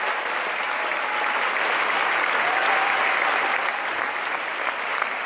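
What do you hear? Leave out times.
Large theatre audience giving a standing ovation: dense, sustained clapping with occasional voices calling out.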